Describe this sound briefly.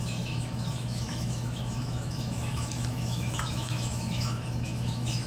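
Room tone: a steady low hum with faint scattered clicks and ticks, and no speech.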